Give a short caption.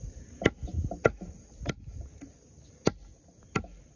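A heavy fixed-blade knife with an N690 steel blade.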